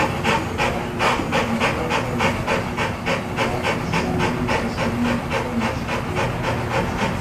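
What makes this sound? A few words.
dog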